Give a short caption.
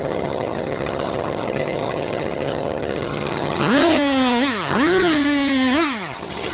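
Chainsaw idling.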